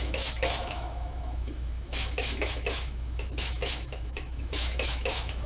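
Small pump spray bottle of aftershave spritzed in quick runs of short hissing puffs, about a dozen in three or four bursts.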